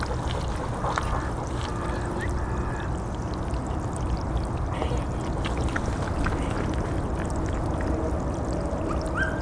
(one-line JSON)
{"title": "Téno, Pluneret, France - Mud sound and surroundings", "date": "2018-07-24 10:23:00", "description": "Mud sound. A curious dog quickly arrives and stay close to recorder and run away. Voices from hikers. Nearby highway traffic noise, continuous. Wind noise towards the end.\nBruit de vase. Un chien curieux cours vers l’enregistreur et reste à proximité pendant un instant puis repars. Voix de marcheurs. Bruit d’autoroute proche, continue. Bruit de vent sur la fin", "latitude": "47.67", "longitude": "-2.93", "altitude": "4", "timezone": "Europe/Paris"}